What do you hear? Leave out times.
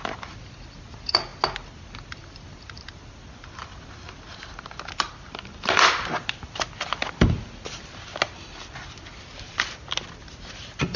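Small metal binder clips being clamped onto the edge of a journal cover and its paper signature, with paper rustling and the book being handled. Scattered sharp clicks and knocks.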